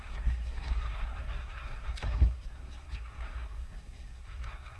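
A Honda dirt bike and its metal stand being handled by hand, giving a sharp knock about two and a half seconds in, over a low, uneven rumble.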